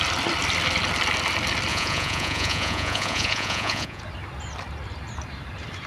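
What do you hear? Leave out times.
Oil sizzling as stuffed wheat-flour pastries deep-fry in an iron kadai over a wood fire.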